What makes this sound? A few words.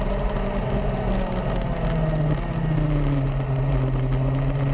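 kart engine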